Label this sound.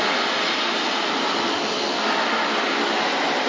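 machinery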